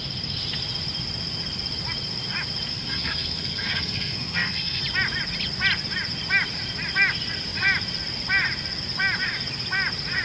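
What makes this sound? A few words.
bird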